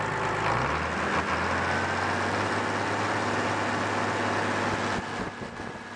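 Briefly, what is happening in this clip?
MTZ-1221 Belarus tractor's six-cylinder turbo diesel engine running and being revved up and down several times, its pitch rising and falling.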